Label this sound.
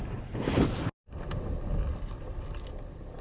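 wind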